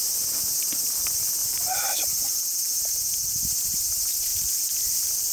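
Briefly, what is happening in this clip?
Steady high-pitched chorus of insects shrilling without a break, with scattered faint clicks and knocks beneath it.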